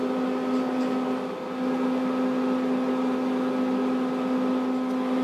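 Steady electrical hum made of several fixed pitches, from running laboratory equipment, with a brief dip about one and a half seconds in.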